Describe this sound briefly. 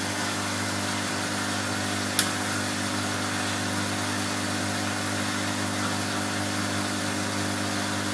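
Front-loading washing machine running, its drum turning the wet laundry with a steady low motor hum and a few faint clicks.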